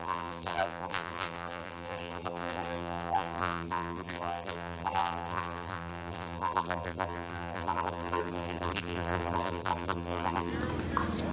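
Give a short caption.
Irregular hollow pops of pickleball paddles hitting plastic balls on nearby courts, with players' voices and chatter around them.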